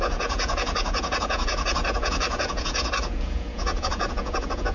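Soft extra-fine fountain pen nib scratching faintly on paper in rapid back-and-forth strokes, scribbling an ink swatch, with brief pauses about three seconds in and near the end.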